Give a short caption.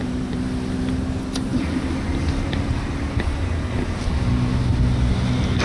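Benelli 752S parallel-twin engine run without its silencer.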